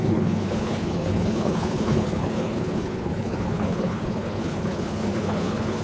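Motorboat engines running steadily, a constant hum over a wash of noise.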